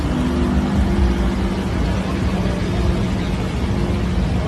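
Lifted GMC Sierra Denali pickup's engine idling steadily, with a constant low hum.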